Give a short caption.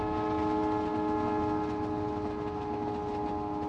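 Train horn sounding one long, steady chord of several tones together, slowly fading, over the running noise of the train.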